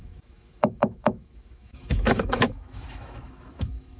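Hand knocks and clunks on a car's interior dashboard and glove compartment: three sharp taps in quick succession about a second in, a heavier cluster of clunks around two seconds as the glove box is worked open, and one more knock near the end.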